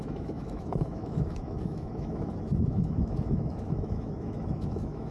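Open-sided cart rolling along a dirt track: a steady low rumble, with a few thumps as it goes over bumps, about half a second in, around two and a half seconds in and near the end.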